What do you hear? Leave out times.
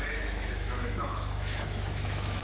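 Euskotren 300-series electric train standing with a steady low hum that starts suddenly.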